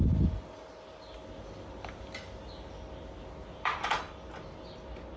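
Metal spoon handling in a nonstick wok of thin garlic-chili sauce: a dull thump right at the start, then two sharp clicks close together about four seconds in, over a faint steady hum.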